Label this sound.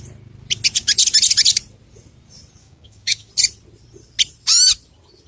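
songbird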